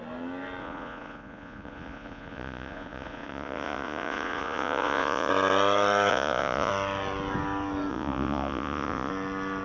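Large radio-controlled model airplane's engine and propeller in flight, its pitch wavering up and down near the start, then growing louder as the plane makes a low pass, peaking about five and a half seconds in and dropping in pitch as it goes by and flies off.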